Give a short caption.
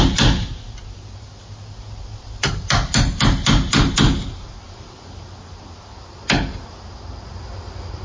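Hammer striking an Irwin wood chisel, chopping a mortise for a deadbolt strike plate in a wooden door jamb.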